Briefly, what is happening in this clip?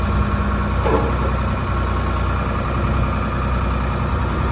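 Ford 555A backhoe loader's engine running steadily near idle while the backhoe boom and stabilizers are worked. The engine note shifts several times as the hydraulics take load.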